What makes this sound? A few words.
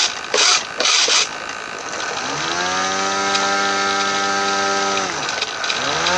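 servo and motor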